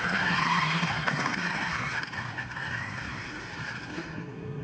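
FastLane RC stunt car driving on pavement: its small electric motors and gears whine, rising and falling in pitch with the throttle, over the rough rolling of its wheels. It fades as the car drives away.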